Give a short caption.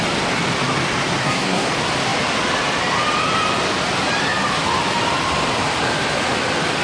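Steady rush of splashing water from an indoor water park's fountains and play-structure water features, with distant voices mixed in.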